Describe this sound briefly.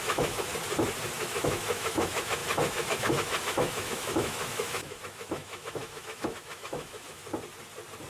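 Water rushing and splashing: a steady hiss with many irregular splash hits.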